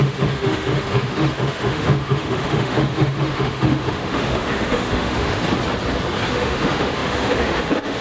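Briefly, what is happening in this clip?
A narrow-gauge steam locomotive running with its train, heard from on board, with a steady steam hiss.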